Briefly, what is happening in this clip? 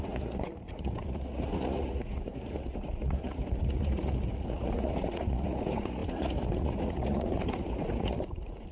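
Mountain bike rolling fast over rocky dirt singletrack: tyres crunching on loose stones and the bike rattling, with many sharp knocks as it hits rocks.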